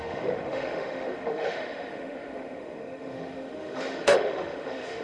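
Ice hockey play at the goal: skates scraping the ice in short hisses over a steady rink hum, then one loud, sharp clack at the net about four seconds in as players reach the crease.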